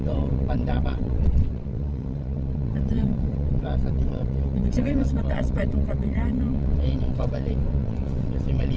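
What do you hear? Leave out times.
Steady low road and engine rumble inside a moving car's cabin at expressway speed, with indistinct voices talking over it for much of the time.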